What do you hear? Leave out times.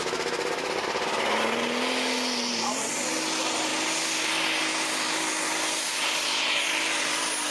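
Superstock pulling tractor's turbocharged diesel engine at full power under load during a pull.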